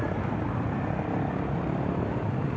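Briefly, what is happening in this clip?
Engines of a procession of off-road dirt bikes running at low speed as they ride past, several at once.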